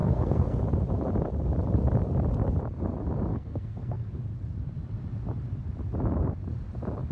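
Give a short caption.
Wind buffeting the microphone in gusts, over small estuary waves lapping on a sandy shore.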